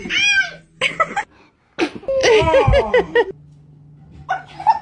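A young child squealing, then giggling in quick repeated bursts.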